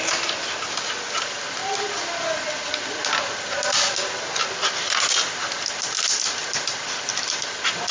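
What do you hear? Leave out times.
Irregular sharp clicks and light taps of fingers and a plastic pry tool handling the cable connectors and parts inside an open laptop's chassis.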